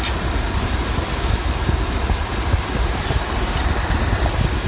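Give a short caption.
Steady low rumble inside a car's cabin.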